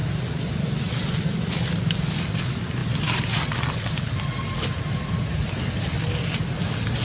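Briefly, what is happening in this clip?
A steady low rumble.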